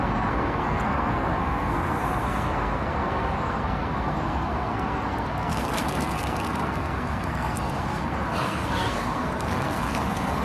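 Lake water sloshing and splashing around a wading angler's legs and a floating carp sling as a carp is released, with a few short splashes about five seconds in and again about eight seconds in. A low steady rumble runs underneath.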